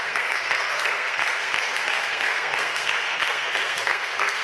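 Steady, dense crackling noise with the texture of sustained applause.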